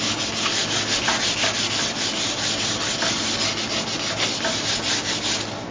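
Hand sanding of a Vespa 50's epoxy-primed steel body panel, a sanding pad rubbed back and forth in rapid, even strokes. It is sanding back a dry guide coat so that dents and hammer marks show up before filling.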